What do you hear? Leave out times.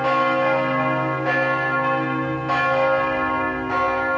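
Four Perner-cast church bells, tuned C, E-flat, G and B-flat, ringing together.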